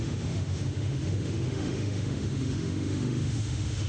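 Steady low drone of a running motor vehicle engine.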